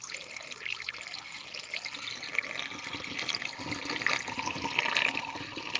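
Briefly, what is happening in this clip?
A water whirlpool swirling and draining down a hole in a tank.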